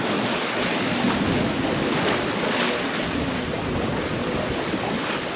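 Sea water rushing and splashing along a sailboat's hull as it sails through rolling ocean swells, a steady noisy wash with wind on the microphone.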